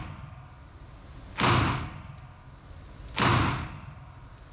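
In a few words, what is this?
pistol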